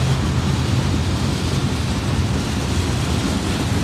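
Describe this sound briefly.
Freight train cars (boxcars and covered hoppers) rolling past at close range: a steady, unbroken rumble of steel wheels on the rails.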